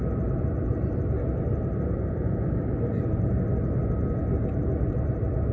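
Steady low rumble of harbour background noise, with a faint high hum over it and no distinct events.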